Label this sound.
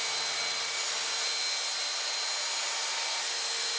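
paddle mixer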